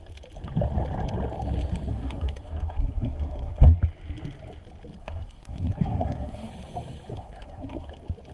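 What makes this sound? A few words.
water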